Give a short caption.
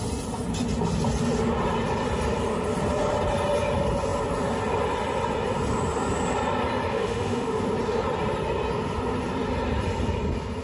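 An SNCF electric locomotive hauling Corail coaches passes on the near track, with a steady rumble of wheels on rail.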